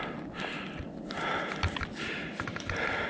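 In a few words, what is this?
breathing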